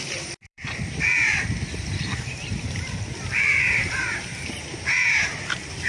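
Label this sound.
crow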